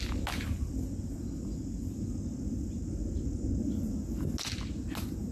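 Sabre blades clashing in a sparring exchange: two sharp clacks in quick succession just after the start, and two more about four and a half seconds in.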